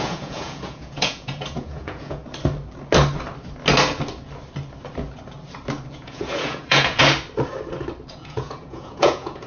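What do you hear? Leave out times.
Hands unwrapping and opening an Upper Deck The Cup hockey card tin: irregular clicks, clacks and rustles of the packaging and the metal tin and its lid.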